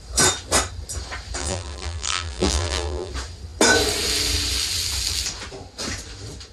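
Cookware being handled: metal pots and dishes clinking and knocking several times, then a sharp metal clank on the woodstove top about three and a half seconds in, followed by a hiss lasting under two seconds.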